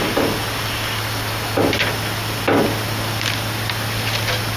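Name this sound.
electric chainsaw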